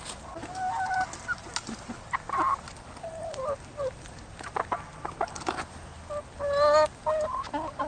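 A flock of backyard chickens clucking in short calls while they peck at a cantaloupe half, with short sharp taps among the calls. One louder call stands out about three quarters of the way through.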